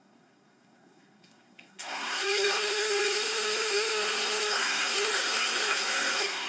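Handheld Hoover vacuum switched on about one and a half seconds in, spinning up and running with a steady whine, then winding down as it is switched off near the end.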